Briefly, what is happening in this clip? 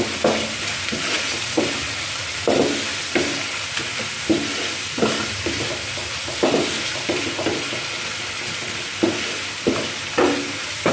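Onion-tomato masala frying in oil in a frying pan with a steady sizzle.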